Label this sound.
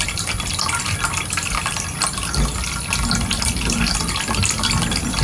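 water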